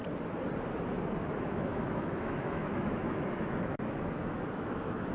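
Steady roar of water pouring through a hydroelectric dam and churning in the outflow below it. The sound breaks off for an instant about three and a half seconds in.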